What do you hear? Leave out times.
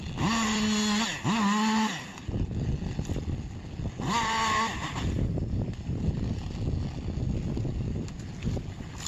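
Battery-powered Husqvarna top-handle chainsaw cutting in short bursts, its motor whine starting and stopping abruptly with no idle between cuts.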